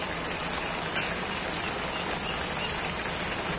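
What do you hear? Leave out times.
Steady hiss of broth simmering in an aluminium wok over a gas burner.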